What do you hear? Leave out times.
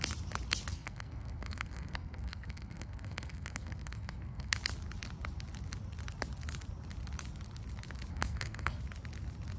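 Garbage and paper fire in a burn bin crackling, with many irregular sharp pops and snaps over a steady low rumble.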